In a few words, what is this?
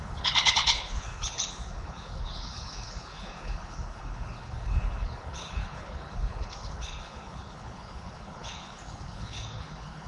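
goat kid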